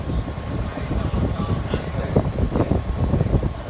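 Rumbling, rustling handling noise from a phone's microphone as the phone is moved about and rubbed against clothing, with many short, uneven low thumps.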